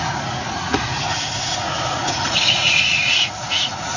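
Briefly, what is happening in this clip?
Vacuum cleaner running, its nozzle sucking dirt out of a car's cabin air filter housing.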